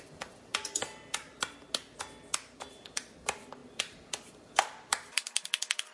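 Bajra (pearl millet) dough being patted flat between floured palms into a rotla: a run of soft, sharp slaps, about three a second at first and quicker near the end.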